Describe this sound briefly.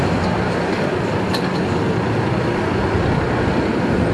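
Embraer E195-E2 airliner's two Pratt & Whitney PW1900G geared turbofans at takeoff thrust: steady, loud jet engine noise as the aircraft rolls and climbs away steeply.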